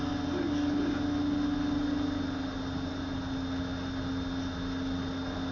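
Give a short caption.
A steady hum at one pitch over a constant low background noise.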